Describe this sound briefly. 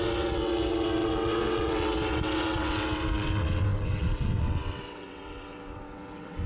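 Radio-controlled model airplane's motor and propeller buzzing in flight, its pitch rising and falling as the plane manoeuvres.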